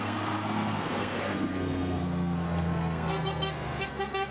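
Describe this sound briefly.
Heavy trucks passing on a wet road, their air horns blasting several times.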